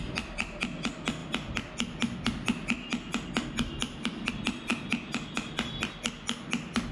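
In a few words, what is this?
pliers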